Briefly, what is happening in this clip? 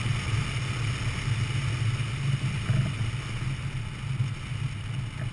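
Piper Super Cub's engine and propeller running steadily at low landing power, with wind rushing over the camera as the plane flies low over grass just before touchdown.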